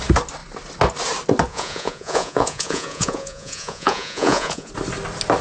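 Light, irregular knocks and clicks, about ten of them, from hands working a mountain bike tyre and wheel.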